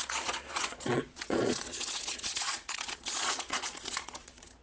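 Wrapper of a 2020 Topps Archives baseball card pack being torn open and crinkled, a run of crackling that dies away near the end.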